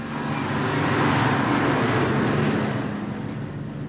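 A clay delivery truck driving past: its noise swells over the first second, peaks, then fades away toward the end.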